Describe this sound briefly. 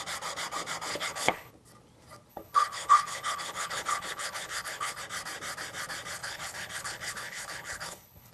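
Hand sanding with a sanding block.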